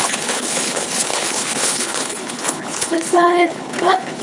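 Foil blind-bag pouch and thin plastic wrapper crinkling as a small keychain figure is pulled out, with a rapid patter of crackles. A few short vocal sounds from a woman come in about three seconds in.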